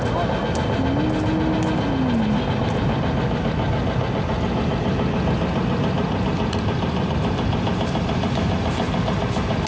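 Steady low mechanical drone with a faint hum, like an engine idling, and a short tone a little over half a second in that holds, then falls away.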